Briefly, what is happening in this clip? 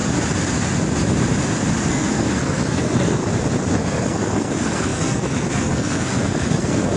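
Storm surf on the Black Sea: waves breaking and washing up the beach and against a concrete groyne in a steady, continuous rush, with wind on the microphone.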